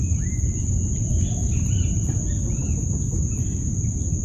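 Insects trilling steadily on one high pitch, with a few short chirps over it and a low rumbling background.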